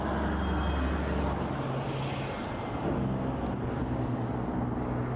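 Steady car noise while driving: low engine and road rumble with a constant haze of tyre and wind noise.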